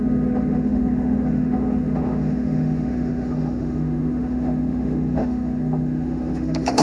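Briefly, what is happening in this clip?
Boat engine idling with a steady hum.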